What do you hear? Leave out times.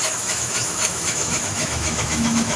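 A dog panting quickly and evenly, with a few light sharp clicks.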